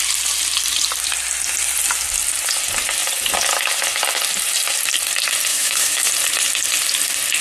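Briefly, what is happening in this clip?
Breaded asparagus spears deep-frying in hot vegetable oil.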